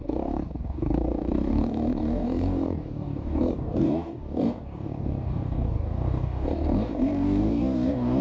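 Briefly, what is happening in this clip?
2016 Kawasaki KX450F dirt bike's single-cylinder four-stroke engine under way, its pitch rising and falling over and over as the throttle opens and closes and the gears change. Short knocks and rattles from the bike running over the rough track are mixed in.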